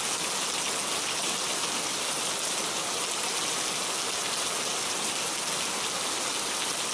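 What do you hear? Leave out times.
Steady rain falling on tree foliage: an even hiss with faint scattered drip ticks.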